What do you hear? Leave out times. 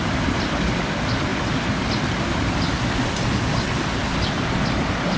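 Steady wash of rain and running stream water, with scattered light taps of raindrops.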